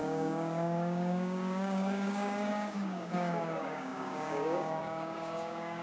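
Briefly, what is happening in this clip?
Alfa Romeo Giulia Sprint coupé's twin-cam four-cylinder engine at full throttle, accelerating hard uphill with its revs rising steadily.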